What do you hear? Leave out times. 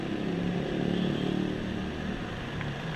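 Honda scooter's small engine running at low street speed among a group of scooters, with steady road and wind noise.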